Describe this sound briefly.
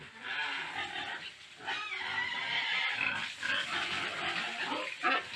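Piglets squealing and crying in a pen.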